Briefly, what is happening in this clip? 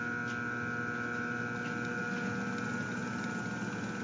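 Dynamic balancing machine spinning a 454 big-block Chevy crankshaft fitted with bob weights, for a balance reading.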